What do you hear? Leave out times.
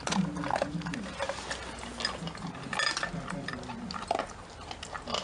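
Shiba Inu eating dry kibble from its bowl: crunching and chewing, with sharp clicks of teeth and food against the bowl now and then.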